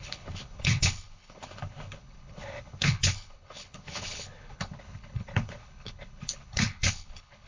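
Nail gun firing nails up into a shiplap ceiling board, sharp shots mostly in quick pairs, about seven in all.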